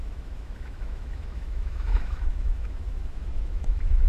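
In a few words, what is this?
wind noise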